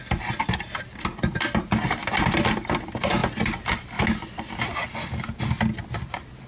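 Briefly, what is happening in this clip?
Plastic housing parts of a Black and Decker HLVA325 cordless pet vacuum being handled and fitted together.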